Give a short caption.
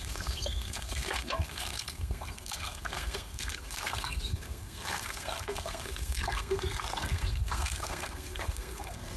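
Hands groping and splashing in shallow muddy drain water while feeling for fish.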